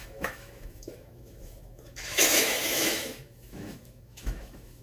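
A person blowing their nose into a tissue: one hard, noisy blow lasting about a second, preceded by a few faint rustles of the tissue.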